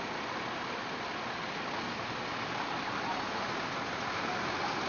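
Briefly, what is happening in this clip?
Renault lorry's diesel engine running as the tractor unit and low-loader trailer move off.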